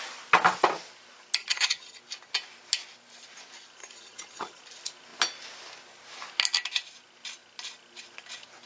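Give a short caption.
Metal tools and engine parts clinking and clanking as they are handled on a workbench.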